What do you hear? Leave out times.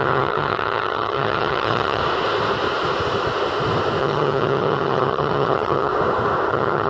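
Rough sea surf breaking continuously on a sandy beach: a steady, loud rush of waves.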